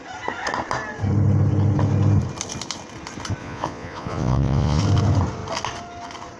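Metal spoon clicking and scraping against a plastic bowl as salted mango slices are stirred, with a sharp knock about a second in. A low, humming sound swells in for about a second at a time, twice.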